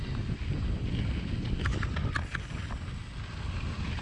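Wind buffeting an action camera's microphone as a Trek Fuel EX full-suspension mountain bike rolls down dirt singletrack, with a few sharp rattles from the bike over the trail about two seconds in and again near the end.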